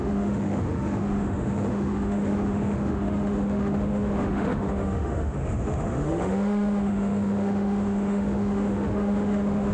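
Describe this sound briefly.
Jet ski engine running at high speed over a steady rush of noise.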